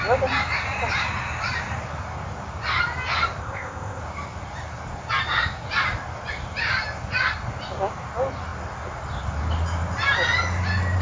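Birds calling: several short runs of harsh calls, like cawing or honking, come and go four times. A low hum swells near the end.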